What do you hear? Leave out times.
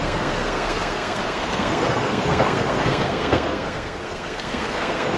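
Sea surf surging and washing over rocks, with wind buffeting the microphone.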